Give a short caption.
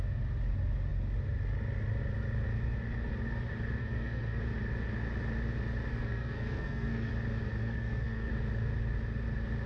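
Side-by-side UTV engine running steadily under way, a low drone with a steady high-pitched whine above it.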